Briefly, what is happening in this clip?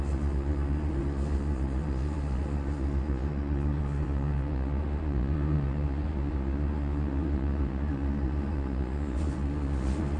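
Diesel-powered heavy construction machinery running: a steady low engine drone with a hum that shifts slightly in pitch now and then.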